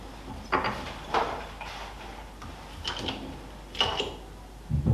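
Metal lathe tailstock being set up against the workpiece with its live centre: a handful of separate sharp metallic clicks and clacks from its levers and handwheel, a few with a short ringing tone, and a duller knock near the end.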